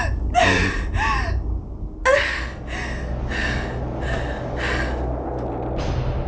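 A woman crying, with sharp gasping sobs: two about half a second in, then a run of about five quick gasping breaths, each roughly half a second apart.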